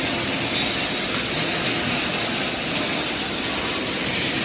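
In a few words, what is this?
factory machinery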